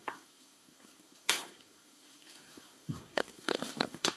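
Playing cards being flipped and slapped down on a wooden floor: a couple of isolated sharp snaps, then a quick run of sharp taps in the last second and a half.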